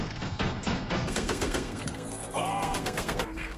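Rapid automatic gunfire, many shots in quick succession, that thins out about three and a half seconds in.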